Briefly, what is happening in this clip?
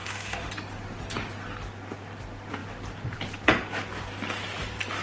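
Eating sounds at a table: scattered small clicks and crunches of thin-crust pizza being bitten and chewed.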